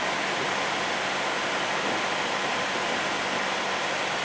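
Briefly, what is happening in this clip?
Steady noise of idling diesel semi trucks around a truck-stop fuel island.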